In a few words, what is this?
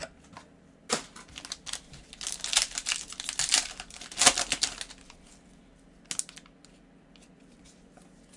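card pack wrapper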